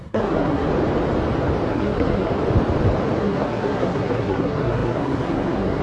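Steady rushing noise of wind and sea surf outdoors, starting abruptly just after the start.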